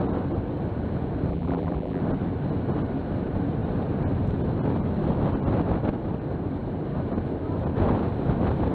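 Wind rushing over the microphone of a camera mounted on a racing bicycle riding at about 26 mph: a steady, loud buffeting roar.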